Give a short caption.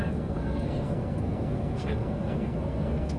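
Steady low rumble of a motor coach travelling at road speed, engine and tyre noise heard inside the passenger cabin.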